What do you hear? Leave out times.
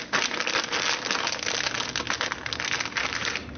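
Plastic Ziploc quart bag crinkling and rustling as hands press and spread the cooked green beans inside it flat, a run of fine crackles with brief lulls.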